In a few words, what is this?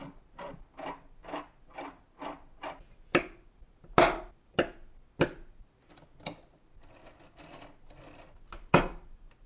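Lego bricks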